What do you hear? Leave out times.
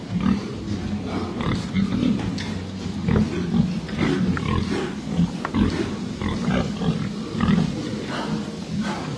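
Pigs in a pig house grunting and moving about: a steady run of short, irregular grunts, with sharper noises now and then.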